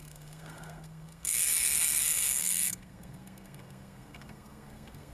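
Fly reel's clicker drag buzzing as a hooked rainbow trout runs and pulls line off it, in one burst of about a second and a half near the middle.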